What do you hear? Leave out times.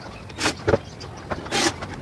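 Plywood panels and a plywood box being handled on a workbench: irregular knocks of wood on the table top and a few brief scrapes, with no power tool running.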